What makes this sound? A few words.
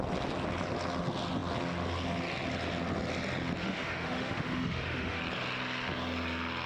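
propeller airplane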